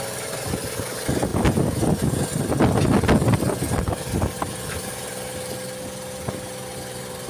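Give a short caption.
Outrigger fishing boat's engine running steadily, under repeated rushes of waves slapping and splashing against the hull and outrigger in strong wind.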